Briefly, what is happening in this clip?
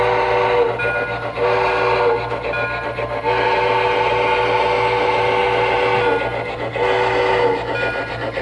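Model steam locomotive's DCC sound system blowing a chime steam whistle in a series of long and short blasts.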